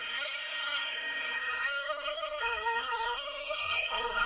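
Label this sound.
siren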